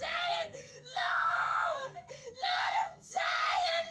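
A woman screaming and wailing in about four long, high-pitched cries, each under a second, with short breaks between them.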